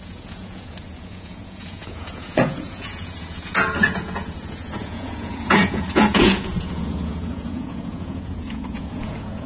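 Metal knocks and clanks from handling the lid of a Weber Summit Kamado grill: a few separate strikes, the loudest about three and a half seconds in and a quick cluster of three about five and a half to six and a half seconds in.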